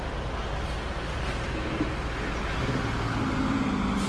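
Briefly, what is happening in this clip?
Heavy diesel truck engine running steadily with a constant low hum.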